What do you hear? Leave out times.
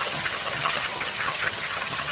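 Raw cocoyam slices going into hot oil from a wire skimmer, the oil sizzling and crackling hard.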